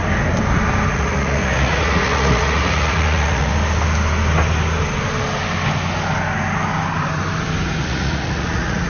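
A heavy machine's engine running steadily with a low drone, its tone shifting about four and a half seconds in.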